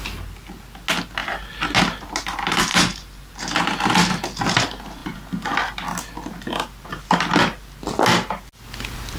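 Mains cord being unwound from the cord hooks of a 1975 Hoover PowerDrive U6033 upright vacuum cleaner: the cable rustles and slides, with irregular sharp clicks and knocks against the plastic handle and casing.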